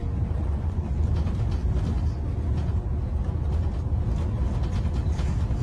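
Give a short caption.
Steady low rumble of a moving tram-style transit vehicle heard from inside its passenger cabin, with a faint steady whine over it.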